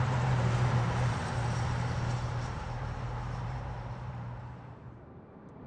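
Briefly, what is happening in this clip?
Jet engine roar from a landing Airbus A380.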